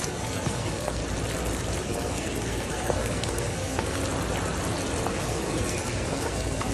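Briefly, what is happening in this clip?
Thick tomato sauce bubbling at a simmer in a large stainless pot, a steady low bubbling with scattered small pops.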